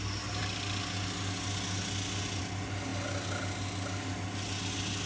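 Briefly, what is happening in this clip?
Wood lathe running with a bowl spinning on it, its motor humming with a steady whine, while wax and a cloth are pressed against the turning wood with a rubbing hiss.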